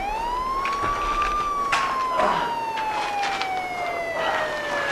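Police siren wailing: its pitch swings up at the start, then makes one long, slow falling glide. A few short knocks and scuffs sound over it.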